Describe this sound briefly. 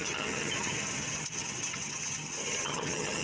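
Metal spatula scraping and knocking against a large steel wok as fried rice is tossed and stirred, with the rice sizzling in the hot pan. A few sharper clanks stand out over the scraping.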